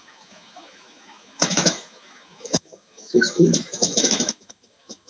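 Typing on a computer keyboard: quick keystrokes in short bursts, then a few single clicks near the end.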